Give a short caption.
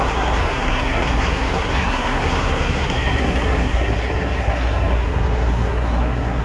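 Heavy diesel truck engine idling: a steady low rumble that does not change.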